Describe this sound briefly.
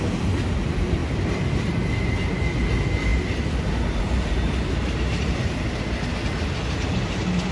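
Union Pacific double-stack intermodal well cars rolling past on a tight curve: a loud rumble and clatter of steel wheels on rail, broken by short high-pitched wheel squeals.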